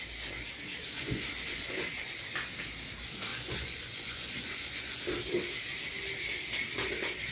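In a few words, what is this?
whiteboard eraser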